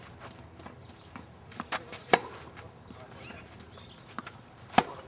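Tennis ball struck hard by a racket twice, about two and a half seconds apart, each sharp pop shortly after a softer knock of the ball bouncing on the court.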